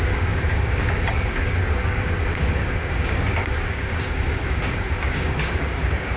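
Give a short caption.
City bus driving, heard from inside the cabin: a steady low engine and road rumble with a few scattered light rattles and clicks.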